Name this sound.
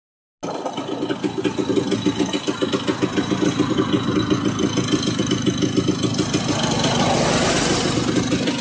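scooter engine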